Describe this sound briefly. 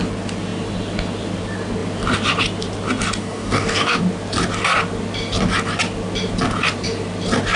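Kitchen knife slicing and dicing tomatoes on a plastic cutting board: irregular soft taps and cuts of the blade meeting the board, with a few louder knocks.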